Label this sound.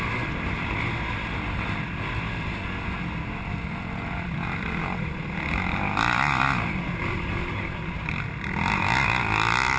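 ATV engine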